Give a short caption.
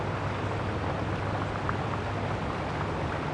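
Steady rushing outdoor background noise with scattered faint short ticks and a faint low hum beneath.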